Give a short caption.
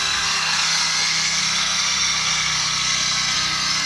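Makita electric buffer with a wool pad running steadily, buffing a plastic car headlight lens with rubbing compound.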